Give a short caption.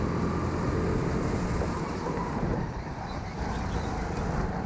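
Onboard sound of a rental go-kart being driven hard around a track: its motor's pitch rises and falls as it speeds up and slows for corners, over a steady rumble of tyres and wind.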